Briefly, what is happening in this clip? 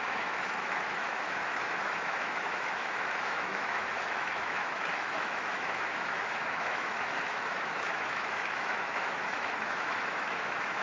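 A large audience applauding steadily.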